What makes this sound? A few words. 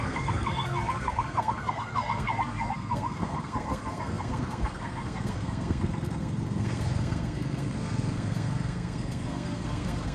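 siren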